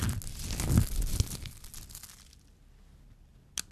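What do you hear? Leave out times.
Hands crushing and squeezing handfuls of crispy dry soap flakes and curls, a crunching and crackling that comes in bouts with quieter rustling between.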